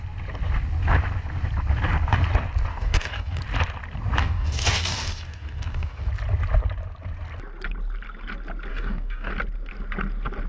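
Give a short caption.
Surf churning and splashing around a camera in the water, with a heavy low rumble of water and wind buffeting the microphone.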